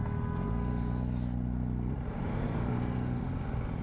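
Sports motorcycle's engine revving at close range: a held note for about two seconds, then it drops and climbs again.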